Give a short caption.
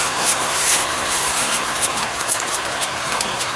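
Aluminium foil crinkling as hands fold and press it tightly around a small block of styrofoam: faint, a close scatter of small crackles.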